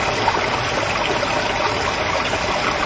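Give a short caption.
Shallow stream flowing steadily, a faint, even trickle and rush of water over rocks.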